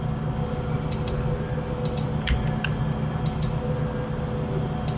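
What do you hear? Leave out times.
Computer mouse buttons and keyboard keys clicking: scattered sharp clicks, many in quick pairs as a button is pressed and released, about a dozen in all, over a steady low hum.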